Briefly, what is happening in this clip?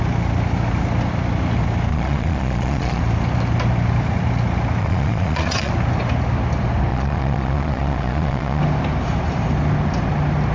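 Takeuchi TB235 mini excavator's diesel engine running steadily.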